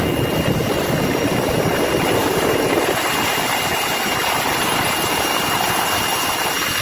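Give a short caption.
Helicopter turbine engine and rotor running steadily in flight, a constant loud noise with a high steady whine, heard at the open cabin door.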